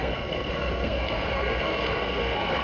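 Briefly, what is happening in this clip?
Steady wind rumble on the microphone of a camera riding with a slow-moving pack of bicycles, with the even hum of the street behind it.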